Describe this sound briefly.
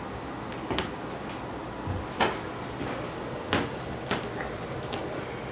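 A cat playing on a rug.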